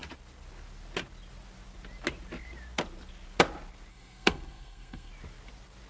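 Plastic dashboard display housing of a Citroën Berlingo/Peugeot Partner being pressed into place by hand, giving a series of sharp plastic clicks, five loud ones between about a half and four and a half seconds in, as it snaps onto the dashboard.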